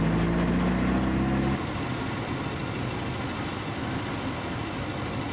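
Vehicle engine running at a steady speed, heard from inside the cabin. About one and a half seconds in it cuts abruptly to a quieter, rougher rumble of engine and road noise.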